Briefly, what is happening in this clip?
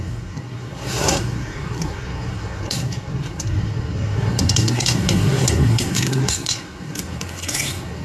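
Clutch plates from the clutch pack of a Honda Civic automatic transmission clinking against each other and against metal as they are handled.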